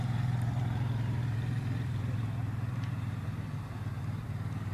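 A steady low mechanical hum, even and unbroken, like an engine or motor running at idle.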